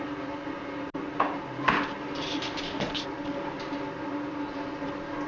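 Knocks and clinks of kitchen items being handled: two sharp knocks about a second and a half and two seconds in, then a quick run of light clinks. Near the end a cat starts to meow.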